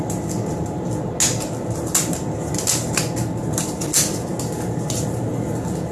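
Folded magazine-paper strips rustling and crackling as they are hand-woven through the paper uprights of a basket, with about four short sharp crackles, the sharpest about four seconds in.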